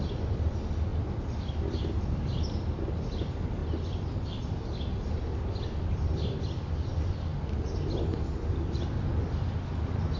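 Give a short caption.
Small birds chirping again and again over a steady low rumble of outdoor background noise.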